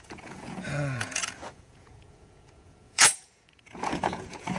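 Shotgun shells and a semi-auto shotgun handled at a metal truck tailgate: a few light clicks, then one sharp metallic clack a little after three seconds in, followed by more rustling and clicking.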